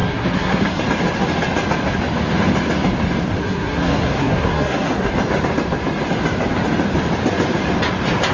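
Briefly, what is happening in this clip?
Freight train of open-top gondola wagons rolling steadily past at close range: continuous wheel rumble and clickety-clack over the rail joints, with a thin high whine from the wheels throughout.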